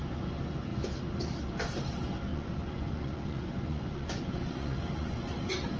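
A kitchen knife knocks sharply on a wooden butcher block a handful of times while a whole raw chicken is cut into pieces. Under it, a kitchen ventilation hood runs with a steady low noise.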